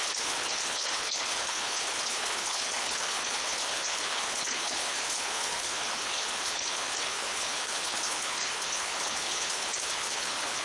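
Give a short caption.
Steady rain falling, with many individual drops ticking.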